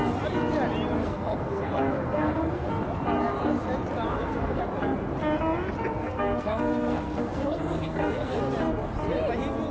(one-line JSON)
{"title": "lisboa Portugal Praça do Comercio - Marco Alexandre by the river tejo, praça do comercio", "date": "2014-01-10 12:00:00", "description": "sitting by the river tejo listening to the seagulls the river, a acoustic guitar player. people gather in the area to relax an catch some sun while gazing at the land scape.", "latitude": "38.71", "longitude": "-9.14", "altitude": "1", "timezone": "Europe/Lisbon"}